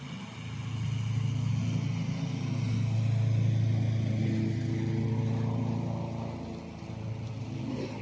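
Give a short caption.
Remote-controlled tracked lawn mower with a front snow blade, its engine running steadily as it pushes snow, the engine note shifting slightly up and down.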